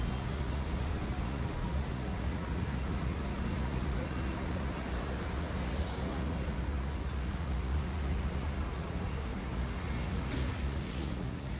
Sec., Keelung Rd., Da’an Dist., Taipei City - Traffic Sound
Traffic Sound, Walking in the street, Working hours, A lot of cars and locomotives
17 July 2015, 08:31